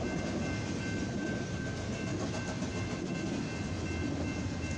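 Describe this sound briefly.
BNSF double-stack intermodal freight train rolling past: a steady rumble of wheels on rail and rattling well cars, with a thin, steady high ringing tone over it.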